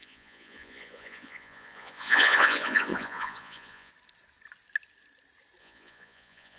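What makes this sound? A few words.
aquarium water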